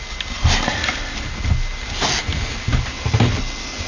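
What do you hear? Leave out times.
Irregular light clicks and knocks of a small-engine carburetor and its metal float bowl being handled and set down on a workbench during reassembly.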